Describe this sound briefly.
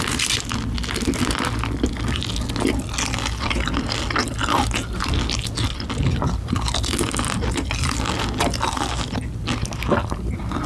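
Close-miked eating: irregular crisp crunches and wet chewing as pan-fried dumplings are bitten and chewed.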